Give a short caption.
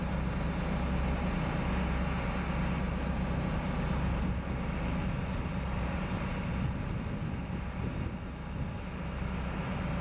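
Steady, loud machinery drone of a railway foundation-setting (drilling) train's rig and power pack at work setting a steel mast-foundation pile, a low hum under an even roar.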